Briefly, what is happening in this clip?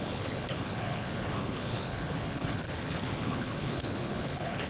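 Insects trilling steadily and faintly, with scattered sharp clicks and a few brief scraping sounds.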